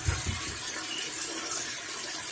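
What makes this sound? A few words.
stirring pan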